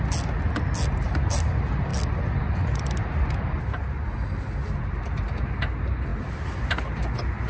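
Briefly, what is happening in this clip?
Light, irregular clicks and knocks from hands handling the air intake hose and its fittings in a car's engine bay, over a steady low outdoor rumble.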